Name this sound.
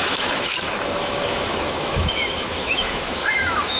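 wild turkey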